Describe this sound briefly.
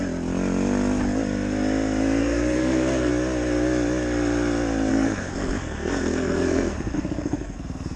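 Honda CRF150R dirt bike's single-cylinder four-stroke engine running under load while ridden, its revs rising and falling over and over with the throttle.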